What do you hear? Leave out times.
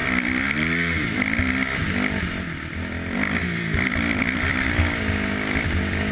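Quad bike (ATV) engine running as it is ridden over snow, its pitch rising and falling with the throttle.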